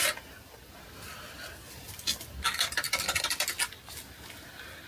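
Light scratching and tapping: a brief scrape at the start, then a quick run of scratches and clicks from about two to four seconds in.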